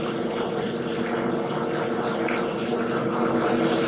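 Yaskawa Motoman robot arm's servo motors giving a faint steady hum as the arm jogs itself to its second home position, with one small click about two and a half seconds in.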